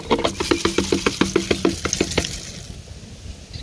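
A spoon tapping rapidly on a plastic funnel, about seven light knocks a second for some two seconds, to knock sugar that has stuck in the funnel's narrow neck down into a plastic bottle.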